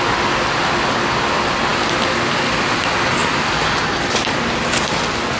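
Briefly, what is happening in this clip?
Steady faint outdoor background noise with a low hum, broken by a few scattered sharp clicks and knocks.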